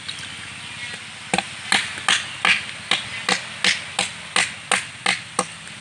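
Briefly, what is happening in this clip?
Knife chopping at a fish laid on a palm-trunk log: a couple of separate knocks.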